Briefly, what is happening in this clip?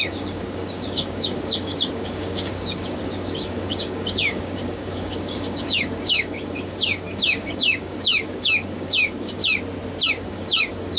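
Black Marans chicks peeping.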